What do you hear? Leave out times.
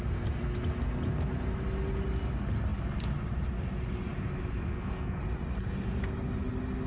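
Car engine heard from inside the cabin, climbing in pitch under acceleration and dropping back at each gear change, over a steady rumble of tyres on wet pavement.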